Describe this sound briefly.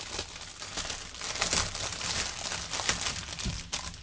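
Clear plastic packaging bag crinkling and rustling as it is opened by hand.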